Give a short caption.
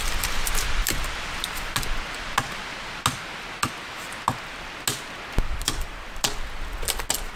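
Soft rustling.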